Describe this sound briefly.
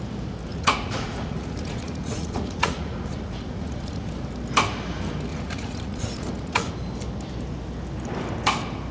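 DPP-160 blister packing machine running.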